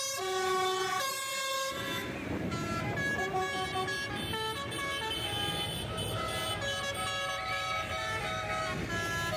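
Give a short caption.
Procession of tractors and trucks driving past with diesel engines running, their horns sounding.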